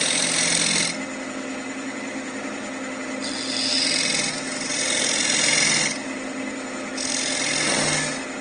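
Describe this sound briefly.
Wood lathe running with a steady hum while a turning tool cuts a spinning pecan bowl blank.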